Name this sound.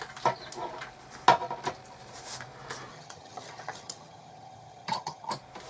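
cordless screwdriver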